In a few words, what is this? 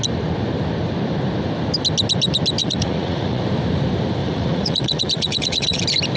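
lovebird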